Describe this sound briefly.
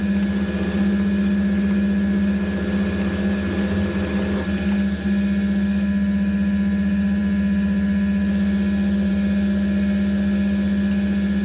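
AL960B mill drill running steadily while a 6 mm end mill cuts a keyway into a shaft under coolant: a steady motor hum with a constant higher whine from the cut.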